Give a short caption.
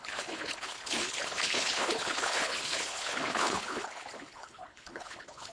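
Water running from a garden hose into a plastic basin and over bamboo slats.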